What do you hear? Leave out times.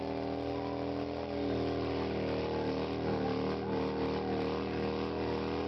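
A 2008 Harley-Davidson V-twin held at high revs in a burnout, the rear tyre spinning against the ground. The engine note holds mostly steady, with brief dips.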